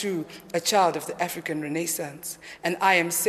African Collection, NGZ, Harare Gardens, Harare, Zimbabwe - Blackheat sings in the African Collection...
Nancy Mukondyo aka Blackheat DeShanti recites a poem in the African Collection of the National Gallery of Zimbabwe Harare. She walks and dances around the display while reciting…
Blackheat DeShanti is a Harare performance poet often also presenting her work with her band.